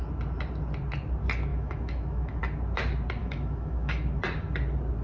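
A quick, irregular run of sharp light clicks or taps, about four a second, two of them louder, over a steady low hum.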